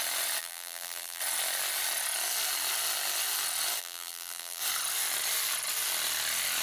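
Milwaukee cordless electric ratchet running steadily under load. It turns a Time-Sert installer tool that drives a thread-repair insert into a head bolt hole in the engine block.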